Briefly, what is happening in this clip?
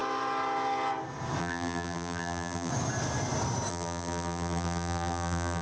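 Norfolk Southern manifest freight train passing.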